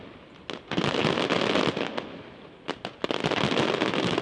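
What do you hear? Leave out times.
Aerial firework shells going off in salvos.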